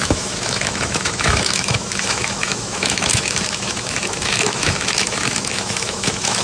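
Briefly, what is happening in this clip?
Plastic zipper freezer bags crinkling and rustling as filled bags of slaw are handled and slid into a larger plastic bag, with scattered sharp crackles throughout.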